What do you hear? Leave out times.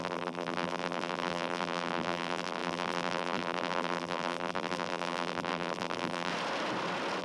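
Heavy cloudburst rain falling on the roof and windows of a car, heard from inside the cabin.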